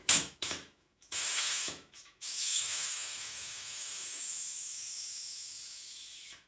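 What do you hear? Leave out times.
Compressed air escaping through the valve of a freshly inflated tubeless road bike tire as it is deflated: a few short hisses.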